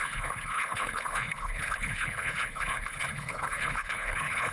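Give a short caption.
Water rushing and splashing along the hull of a Laser sailing dinghy as its bow cuts through choppy water at speed, with wind buffeting the microphone; a steady, loud rush.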